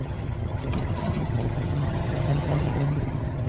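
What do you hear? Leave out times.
Caterpillar C15 diesel in a Peterbilt 379 heard from inside the cab under way, its note climbing and dropping back several times as the truck is shifted through the gears.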